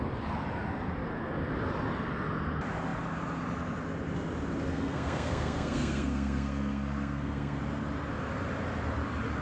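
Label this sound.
road traffic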